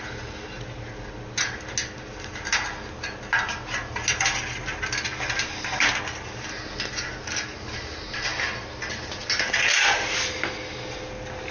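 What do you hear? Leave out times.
Small clicks and light metallic rattles of push-on wire connectors being fitted to thermostat terminals on a dryer heating element's sheet-metal plate.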